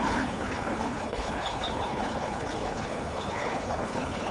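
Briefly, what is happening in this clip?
Crows cawing faintly a few times over a quiet background hiss.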